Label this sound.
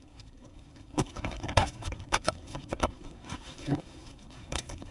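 plumbing fittings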